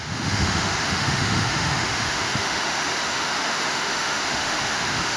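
Steady rushing of a tall waterfall, rising about half a second in and then holding even, with wind rumbling on the microphone.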